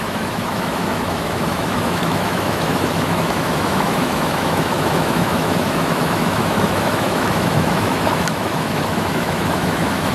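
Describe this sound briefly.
Steady rush of stream water pouring over a small concrete weir, with a few faint clicks.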